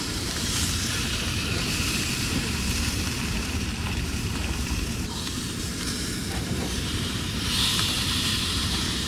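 Perch fillets sizzling in a hot frying pan: a steady hiss that swells briefly near the end.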